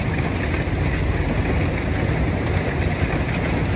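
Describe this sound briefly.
Mobile jaw and impact rock crushers running and crushing stone into aggregate: a loud, steady mechanical din, with a brief louder burst of noise late on.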